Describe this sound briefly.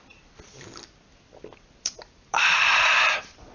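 A few faint sips from a mug.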